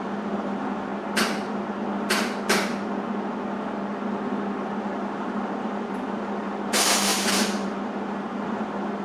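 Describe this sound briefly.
Hobart 140 MIG welder striking short tack welds on thin 18-gauge sheet steel, solid wire under argon/CO2 shielding gas.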